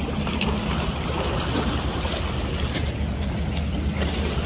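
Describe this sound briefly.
Seaside ambience: a steady low rumble and hum, with faint water lapping against the shore rocks.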